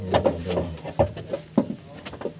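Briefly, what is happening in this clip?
Irregular knocks, clicks and rubbing from the steering shaft's universal joint and steering rack being handled and fitted under a Suzuki Multicab.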